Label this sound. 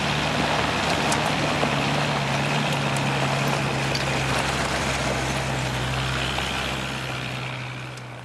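four-wheel drive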